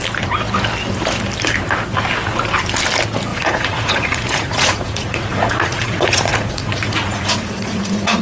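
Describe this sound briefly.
Hands swishing and rubbing cut brinjal (eggplant) pieces in water in a plastic tub, with scattered small splashes and knocks.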